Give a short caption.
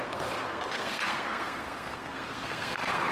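Hockey skate blades scraping and carving on rink ice as a goalie moves about the crease, broken now and then by sharp knocks and thuds of pads, stick or puck.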